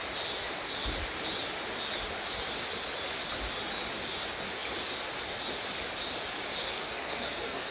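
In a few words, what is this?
cicada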